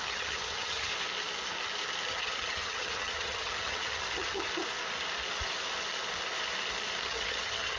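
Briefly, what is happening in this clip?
Pump cart's three-phase electric motor and pump running steadily at full speed, driving a strong jet of water out of an inch-and-a-half hose to splash on pavement: an even, unbroken rush with faint steady tones.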